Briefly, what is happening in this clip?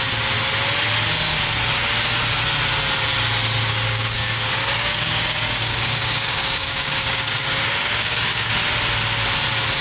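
Corded angle grinder with a 36-grit flap disc grinding the edge of a steel lawn mower blade held in a sharpening jig. The motor runs steadily with a grinding hiss, its pitch dipping slightly now and then as the disc is pressed into the steel.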